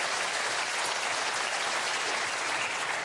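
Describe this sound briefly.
Snooker audience applauding.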